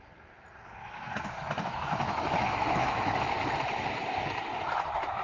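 Karlsruhe Stadtbahn tram-train passing close by: the rumble of its wheels on the rails swells up over about a second and a half and holds loud for a few seconds, with a few sharp clicks, before easing off near the end.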